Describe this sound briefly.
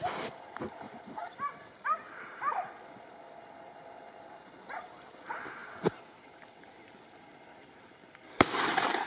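Podenco hunting hounds yelping and giving short barks in scattered bursts.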